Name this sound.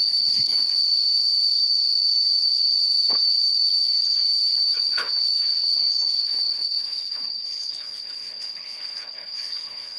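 insects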